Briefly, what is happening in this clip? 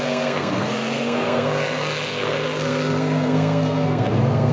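Lifted mud truck's engine running hard on the throttle as its big tires churn through deep mud, the engine note climbing, holding and falling again several times, over a steady wash of spraying mud and water.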